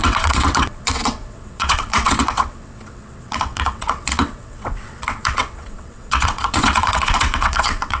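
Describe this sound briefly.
Typing on a computer keyboard.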